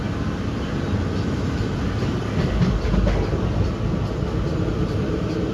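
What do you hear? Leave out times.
Passenger train running at speed, heard from inside the coach: a steady rumble of wheels on the rails.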